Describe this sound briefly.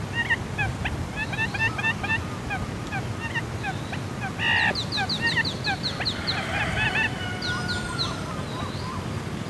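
White-breasted waterhen calling: rapid series of pitched notes in repeated bursts.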